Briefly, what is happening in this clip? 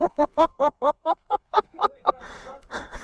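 Dirt bike engine running.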